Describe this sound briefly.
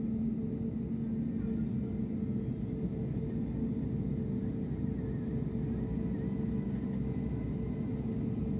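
Cabin noise of a jet airliner taxiing, heard from a window seat by the wing: the turbofan engines at low taxi thrust make a steady hum and drone that does not rise.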